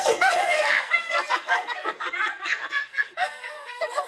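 A person laughing hard in rapid, high-pitched snickering fits.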